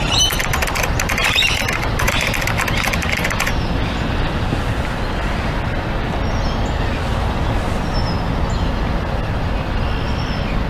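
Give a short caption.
Outdoor park ambience with a steady low rumble and faint, scattered bird chirps.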